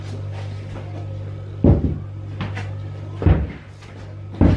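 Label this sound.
knocks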